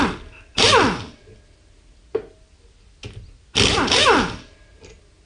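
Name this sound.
impact wrench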